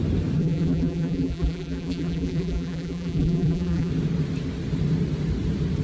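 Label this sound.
thunder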